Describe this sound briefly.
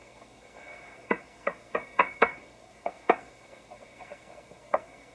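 Bread knife knocking and tapping against a ceramic baking dish while cutting through Hawaiian-roll sliders: one sharp knock early on.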